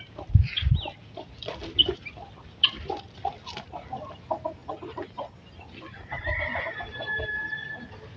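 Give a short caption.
Domestic chickens clucking.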